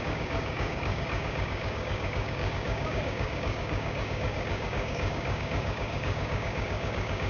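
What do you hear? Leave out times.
Band sawmill running steadily, its drive engine droning with a low, even throb.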